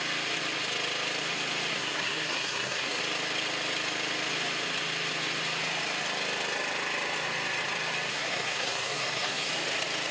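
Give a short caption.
Craftsman DYT 4000 riding mower's 24-horsepower engine running steadily at a constant speed just after starting.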